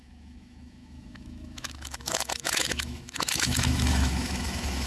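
Car tyre rolling over a row of whole cucumbers, cracking and snapping them in a quick run of crunches about two seconds in. A steady low rumble of the car follows.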